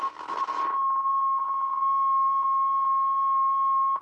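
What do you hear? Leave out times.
A 1967 Panasonic RQ-706S reel-to-reel tape recorder starting playback. A light click comes as the play lever engages.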